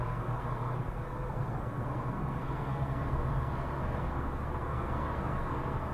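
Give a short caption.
Car running on the road, heard from inside the cabin.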